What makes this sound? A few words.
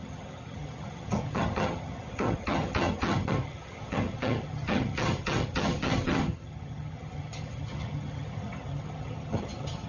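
hammer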